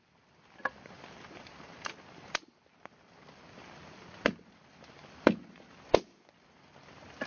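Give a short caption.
About a dozen sharp, irregularly spaced blows of a hand blade chopping into pine branches.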